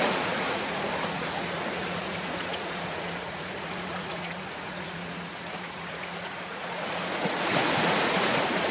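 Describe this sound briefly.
Sea surf washing against a rocky shore, swelling and ebbing slowly as each wave comes in.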